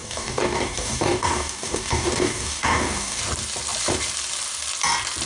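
Onions and green chillies sizzling in hot oil in a stainless steel kadai while a steel spoon scrapes and clinks against the pan as they are stirred, with a few sharper clanks, the loudest about five seconds in.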